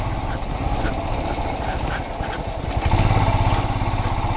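Royal Enfield Scram 411's single-cylinder engine running under way with a fast, even pulse, its note growing stronger and fuller about three seconds in as the rider gets on the throttle.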